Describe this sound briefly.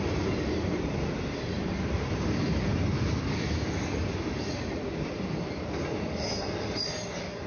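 Freight train of double-stack container cars and trailer-carrying flatcars rolling past at steady speed. Steel wheels rumble on the rails, with frequent sharp high-pitched clicks and squeals from the wheels and running gear.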